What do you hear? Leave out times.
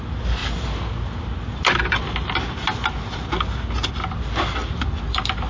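Scattered sharp plastic clicks and taps as a plastic pry tool works the retaining clips inside a Dodge Ram's center-console armrest, freeing the USB/AUX board.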